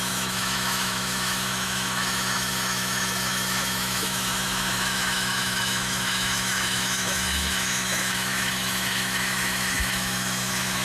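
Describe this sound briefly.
Creality Falcon 2 22 W diode laser engraver running while it cuts: a steady hum and whir from its built-in air-assist compressor and fans, with a couple of faint low thumps.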